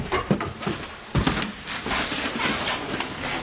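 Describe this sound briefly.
Footsteps and knocks on a house's wooden floors and stairs, an uneven series of thumps and creaks.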